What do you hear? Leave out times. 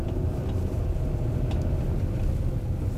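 Vehicle driving on a snow-covered road, heard from inside the cabin: a steady low engine and tyre rumble with a faint hum.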